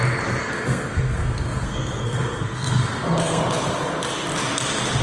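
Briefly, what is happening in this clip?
Echoing sports-hall ambience between table tennis points: scattered sharp clicks of ping-pong balls bouncing, brief high shoe squeaks on the wooden floor, voices in the background and a steady low hum.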